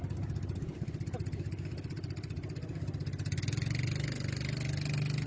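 Outrigger fishing boat's engine running steadily, growing louder about three and a half seconds in.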